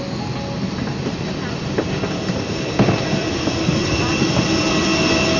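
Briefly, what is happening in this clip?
Steady whine and hum from a parked airliner's running machinery, heard while walking off the aircraft.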